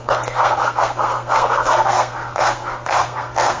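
Chef's knife finely mincing a shallot on a cutting board: a run of quick, irregular chopping and scraping strokes, about two to three a second.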